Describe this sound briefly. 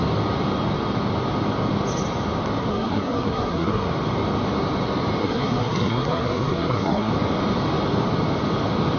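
Airbus A320 jet engines at taxi idle: a steady low rumble with a thin, even whine held over it.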